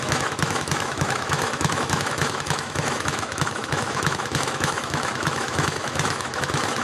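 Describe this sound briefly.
Speed bag being punched in a fast, steady rattle, the bag rebounding off its platform board in a rapid run of hits.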